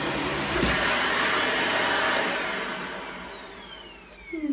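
Dyson Light Ball Animal upright vacuum cleaner running steadily, with a sharp click about a second in. Soon after the second click it is switched off, and the motor winds down with a falling whine over about two seconds; a short low sliding sound comes near the end.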